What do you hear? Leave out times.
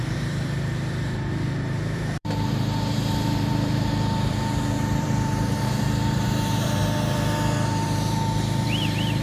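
Steady machine hum with several held tones, like a motor running, over general site noise.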